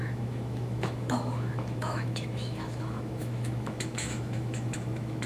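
A woman whispering softly, with a few small clicks, over a steady low hum.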